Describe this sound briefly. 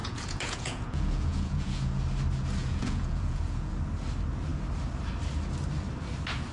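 A utensil clinking and scraping against a metal pot while mashing boiled plantains.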